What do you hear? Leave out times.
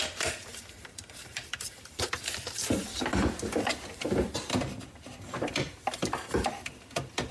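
Irregular clicks, knocks and light rattles of hands handling plastic plugs, a plug-in power meter and cables on a desk.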